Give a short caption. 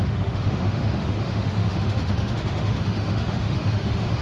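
Several top fuel dragsters' supercharged nitromethane V8 engines running loud and steady together as they do their burnouts. The sound is a rough, low drone.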